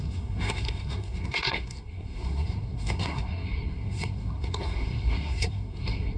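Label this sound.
card pack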